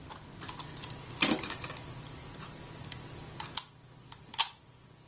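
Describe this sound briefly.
Small, sharp mechanical clicks and ratcheting from a Kodak Retina IIIc's film advance and shutter mechanism, in irregular clusters, as the advance lever is worked and the shutter cocks and is released.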